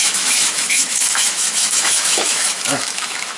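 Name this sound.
knife scraping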